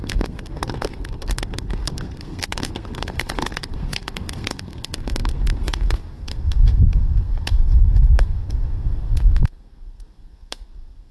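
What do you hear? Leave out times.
Campfire of split sticks crackling and popping steadily.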